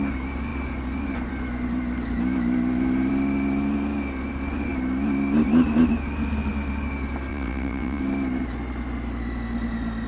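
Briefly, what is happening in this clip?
Triumph Tiger 800 XCx's inline three-cylinder engine running at low road speed.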